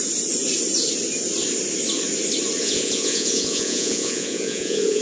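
Forest ambience: a steady insect hum with scattered short bird chirps and calls over it.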